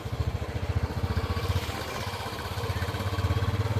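Small engine running steadily with a fast, even pulsing beat that smooths out for a moment around two seconds in.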